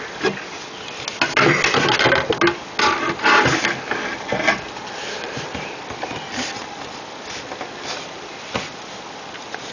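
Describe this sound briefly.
Plastic Lego baseplates and bricks being handled: scattered clicks and knocks.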